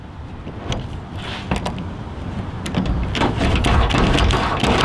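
Hand rivet-nut tool being squeezed to set a rivet nut in a hole in a car's hood: a run of metal clicks and clunks that grows louder and busier over the last couple of seconds.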